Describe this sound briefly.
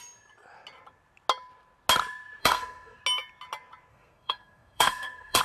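Hammer blows on a steel punch driving wheel studs into a brake rotor hub: about a dozen sharp, irregular metal strikes, each leaving a brief ringing tone.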